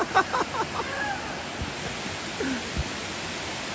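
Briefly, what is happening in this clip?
Waterfall rushing steadily as water cascades over tiered rock ledges.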